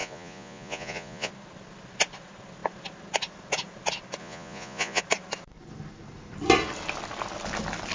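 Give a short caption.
A knife cuts through a steamed egg slab, a string of sharp clicks against the surface beneath.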